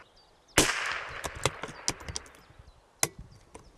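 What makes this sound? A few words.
rifle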